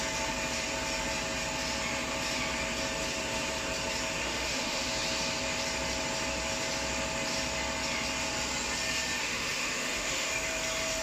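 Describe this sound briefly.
A 300-size napkin paper folding and two-colour printing machine running steadily: a constant mechanical hum with several steady whining tones.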